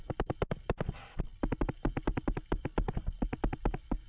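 Stylus pen clicking and tapping on a tablet screen while handwriting, a rapid run of sharp clicks several times a second.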